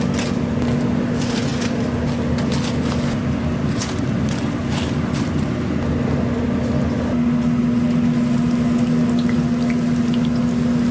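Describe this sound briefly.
Steady machine hum in a snack-shop kitchen.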